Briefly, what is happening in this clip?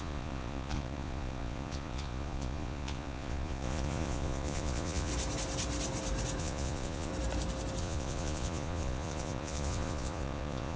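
Salt and pepper being sprinkled over tofu cubes.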